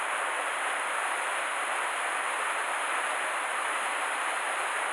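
Mountain stream flowing over rocks and a small cascade: a steady, even rush of water.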